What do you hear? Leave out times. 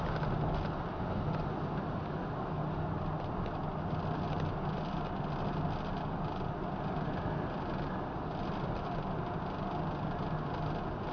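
Semi truck cruising at highway speed: steady engine drone with tyre and road noise, heard from inside the cab.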